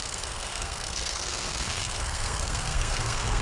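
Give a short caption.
Water running from a faucet in a steady, reduced stream and splashing over a hand held under it, with a steady low rumble underneath.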